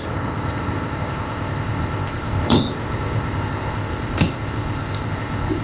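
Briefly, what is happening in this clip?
Metal spoon and fork clinking and scraping against a plate while eating a meal of rice.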